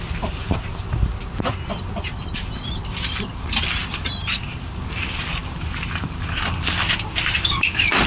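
Pigeon and coop sounds: scattered light knocks and a few faint high bird chirps, then a burst of wing flapping and clattering about seven and a half seconds in as the pigeon is put back into its wooden pen, the loudest part.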